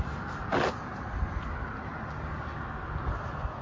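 Low, steady outdoor background noise, with one short, sharp sound a little under a second in.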